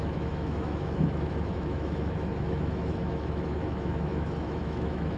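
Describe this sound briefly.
Double-decker bus in motion, heard from the upper deck: the electric engine cooling fan holds a steady whine on one pitch, not following engine speed.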